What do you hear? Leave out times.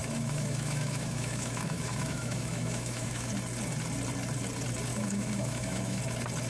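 Toaster oven running with its top heating element glowing: a steady low hum under an even hiss, with faint scattered crackles.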